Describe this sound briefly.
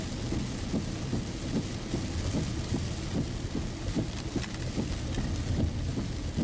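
Heavy rain pattering on a car's roof and windshield, heard from inside the moving car, a dense run of small hits over a steady hiss.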